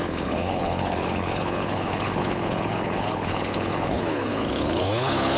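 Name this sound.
chainsaw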